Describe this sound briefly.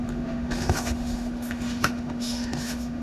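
Tarot cards rustling and sliding against each other in the hands as one card is moved aside for the next.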